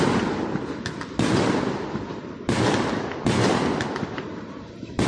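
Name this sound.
fireworks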